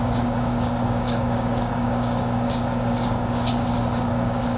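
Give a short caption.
A 1984 Kenmore microwave oven running with a steady low hum, while faint, irregular ticks come from the ketchup packets heating inside.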